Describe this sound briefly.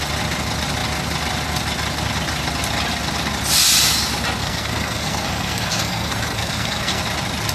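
Yanmar mini excavator's diesel engine running steadily, with a few short knocks and two loud hisses.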